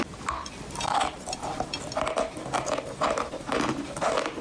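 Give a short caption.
Close-miked crunching and chewing of edible chalk.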